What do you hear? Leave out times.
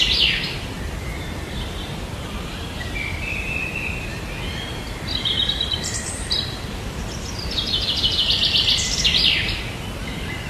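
Songbirds singing and chirping over a steady low background rumble.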